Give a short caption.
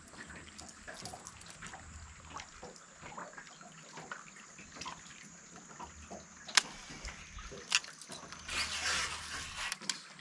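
Water lapping and dripping around a small boat.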